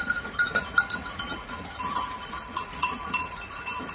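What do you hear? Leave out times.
Several goats bleating again and again over the steady rush of a shallow stream.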